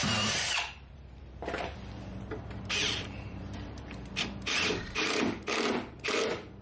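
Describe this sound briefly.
Milwaukee cordless drill running into a wooden plank: two long runs with a steady whine that wavers slightly in pitch.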